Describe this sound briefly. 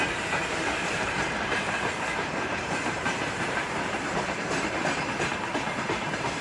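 Freight train of VL80 electric locomotives and wagons rolling past: a steady rumble with the wheels clicking over the rail joints.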